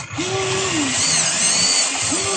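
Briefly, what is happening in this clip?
Huina radio-controlled excavator's electric motors running with a steady whine that repeatedly dips and bends in pitch as the boom, arm, bucket and swing start, stop and take load while it digs soil and loads a dump truck.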